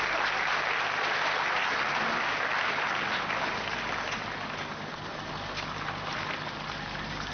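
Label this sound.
audience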